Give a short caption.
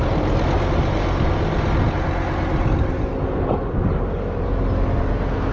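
Heavy farm machine's diesel engine running steadily, its note shifting several times.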